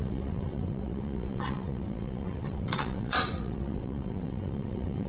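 Kitchen scissors clicking a few times, the loudest click about three seconds in, over a steady low hum.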